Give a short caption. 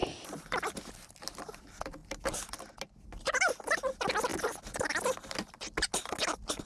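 Pliers and hands working the old geothermal flow center's hose fittings and metal clamps loose: irregular clicking, rattling and scraping of metal and plastic.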